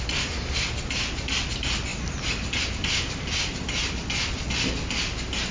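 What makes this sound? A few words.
spray bottle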